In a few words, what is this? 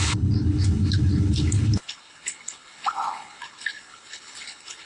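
water drip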